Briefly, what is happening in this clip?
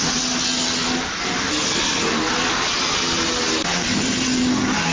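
Corded electric grinder running against a plywood hull panel.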